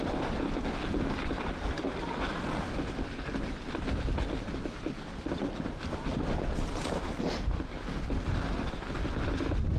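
Cube mountain bike being ridden over a wet forest trail: tyre noise on the ground with frequent small rattles and knocks from the bike over bumps, and wind rumble on the microphone, heavier for the last couple of seconds.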